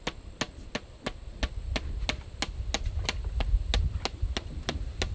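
A hammer striking the top of a pipe stake, driving it into the ground with steady, evenly spaced blows, about three a second.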